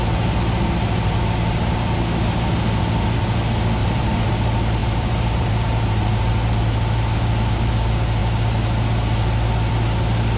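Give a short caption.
Cessna 172's piston engine and propeller droning steadily inside the cockpit, with wind noise over the airframe.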